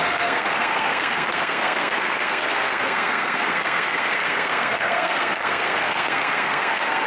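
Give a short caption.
A large audience and the players applauding steadily in a concert hall, with a few voices faintly heard through the clapping.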